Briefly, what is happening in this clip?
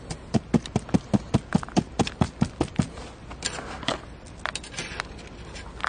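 Small pick and fingers scraping and picking at a crumbly plaster dig block, breaking it away.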